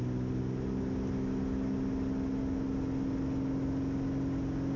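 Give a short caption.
Van's RV-10 light aircraft's piston engine and propeller: a low rumble.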